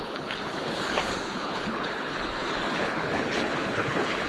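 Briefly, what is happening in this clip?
Small waves washing onto a pebble lakeshore, with gusty wind buffeting the microphone.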